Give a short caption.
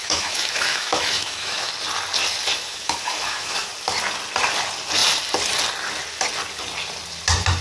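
A spatula stirring and scraping chicken curry in a metal karahi, with a steady sizzle from the thick sauce cooking over the gas flame. The stirring comes as many short irregular scrapes over the sizzle.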